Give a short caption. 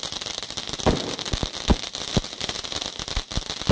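Firework display: ground fountains hiss steadily as they spray sparks.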